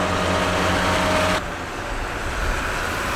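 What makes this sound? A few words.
tractor engine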